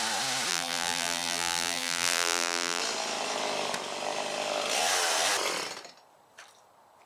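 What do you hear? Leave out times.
Chainsaw at full throttle cutting through a log round on a freshly dressed, flattened bar, its engine note wavering under load.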